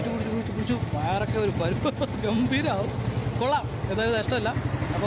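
People talking close to the microphone over the steady low running of a vehicle engine idling.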